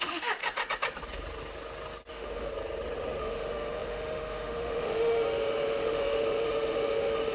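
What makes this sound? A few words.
truck engine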